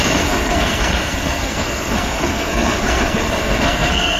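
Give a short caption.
JR East E233-series electric train pulling away.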